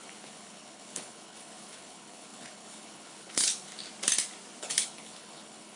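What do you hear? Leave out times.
Small screws being tightened by hand into the rear leaf spring mounting of a 1/14-scale Tamiya King Hauler RC truck: scattered light clicks and taps of the hand tool and the small parts, a few at a time, over a faint steady hum.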